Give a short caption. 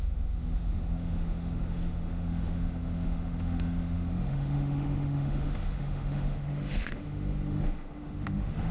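Sea-Doo RXP-X 260 jet ski running at speed on open water, a steady engine drone over rushing water and spray.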